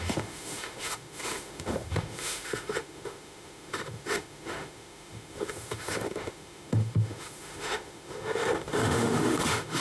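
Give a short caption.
A cardboard box being cut open with a knife: scattered taps and clicks.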